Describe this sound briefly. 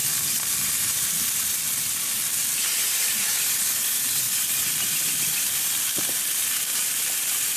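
Meat sizzling steadily as it cooks.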